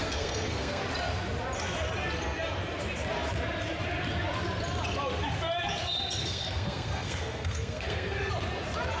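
Basketball dribbled on a hardwood gym floor, its bounces heard as sharp thuds over a steady background of players' and spectators' voices in the large gym.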